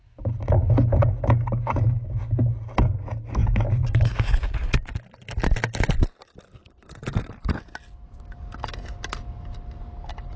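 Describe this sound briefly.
Handling noise on a handlebar-mounted GoPro as the bicycle is worked on: rustling, scraping and rattling with many sharp clicks and knocks, in two long spells with a pause between.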